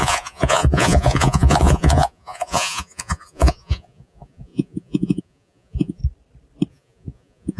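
Typing on a computer keyboard: a quick run of keystrokes for about two and a half seconds, then scattered single key presses and clicks.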